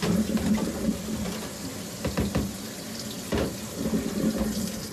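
Kitchen faucet running into a sink, with a few knocks of a bowl against the sink; the water shuts off near the end.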